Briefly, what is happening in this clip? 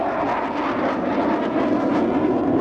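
F/A-18 Hornet fighter's twin jet engines heard during a display flight.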